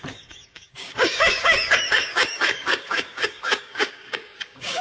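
A person laughing: after a near-quiet first second, a fast run of short, high-pitched laughs, about four to five a second.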